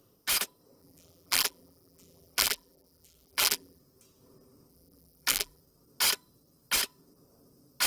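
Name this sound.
airsoft rifle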